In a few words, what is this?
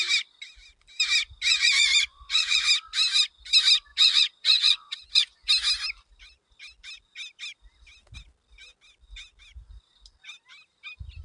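myna chicks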